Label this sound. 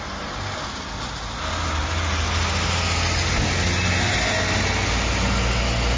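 vehicle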